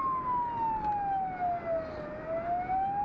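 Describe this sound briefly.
Fire engine's siren wailing, two tones slowly rising and falling out of step.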